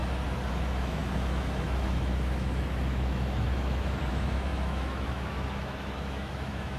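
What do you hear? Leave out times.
Volvo truck's diesel engine running steadily under way, with a constant low drone and road noise.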